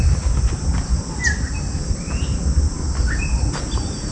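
A steady high-pitched chorus of field insects, with a small bird giving short chirps over it about once a second, some notes falling and some rising.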